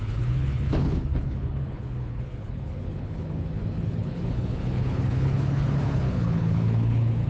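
Steady low rumble of a motor vehicle engine running. A single sharp knock sounds about half a second in.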